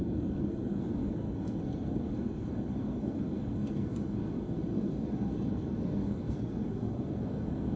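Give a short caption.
Steady low rumble of cabin noise inside a Boeing 787 airliner, with a few faint clicks.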